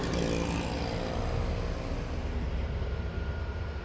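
Road traffic passing close by: an auto-rickshaw and a motor scooter drive past, their engine hum loudest in the first couple of seconds and then fading into a steady low traffic rumble.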